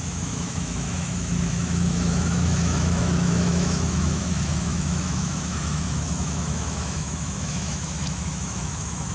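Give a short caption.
Road traffic.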